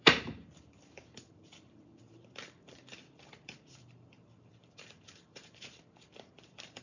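Deck of tarot and oracle cards being shuffled by hand: many light, quick card flicks, with one sharp crack about a third of a second in as the loudest sound.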